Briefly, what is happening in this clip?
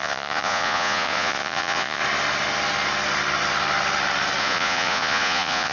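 Paramotor's backpack engine and propeller droning steadily, growing gradually louder as it flies nearer.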